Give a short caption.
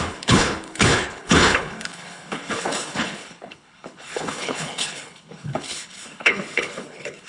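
Hand wrenches clicking and knocking against steel hydraulic line fittings on a drive pump as the fittings are worked loose, in uneven clusters of sharp metallic clicks with short pauses between them.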